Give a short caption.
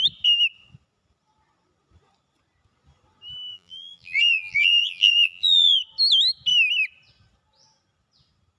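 Oriental magpie-robin (kacer) singing in four bursts of rapid, varied whistled phrases.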